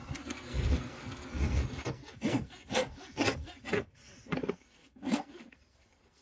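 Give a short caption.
Electric drum drain snake pulling its steel cable back in through an oiled rag held in a gloved hand.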